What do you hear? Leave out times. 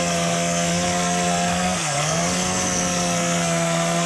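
Husqvarna 365 Special two-stroke chainsaw at full throttle, ripping lengthwise through a teak log.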